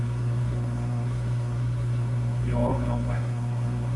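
Steady electrical mains hum, with a brief spoken word or two about three seconds in.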